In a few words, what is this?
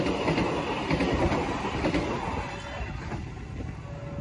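freight train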